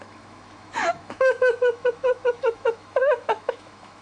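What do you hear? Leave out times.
A person giggling in two bouts of rapid, high-pitched laughter pulses.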